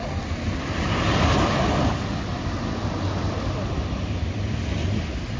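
Small waves breaking and washing up on a sandy beach, one wash swelling louder about half a second in and then easing, with wind rumbling on the microphone.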